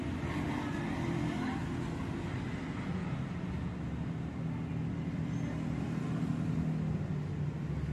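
A steady low motor hum, holding the same few low tones throughout.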